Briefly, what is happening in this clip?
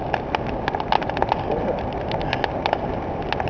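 Campfire crackling: irregular sharp pops and snaps over a steady background hiss.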